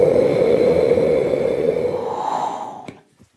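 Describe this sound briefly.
Propane burner of a small Devil-Forge 2 kg gas melting furnace running with a steady, loud rushing noise.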